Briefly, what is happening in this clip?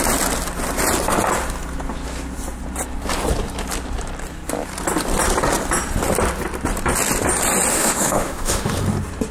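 Packing paper crinkling and the vinyl soft-top windows rustling as they are folded and pressed into a cardboard box, in irregular crackly bursts.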